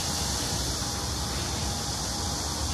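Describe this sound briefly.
Steady outdoor background.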